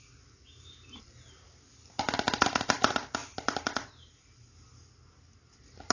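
Plastic toy frying pan and its lid clattering as they are handled: a quick run of clicks for nearly two seconds from about one and a half seconds in, then a short burst of clicks near the end.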